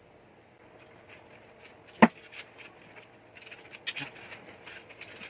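A single loud, sharp click about two seconds in, then light scattered clicks and rattles as a mountain bike rear wheel is worked into the frame past the rear derailleur and chain.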